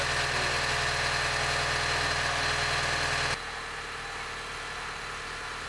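Mobile crane's diesel engine running steadily while it holds a steam locomotive up in its slings, a low, even drone. About three and a half seconds in it drops abruptly to a fainter, more distant engine hum.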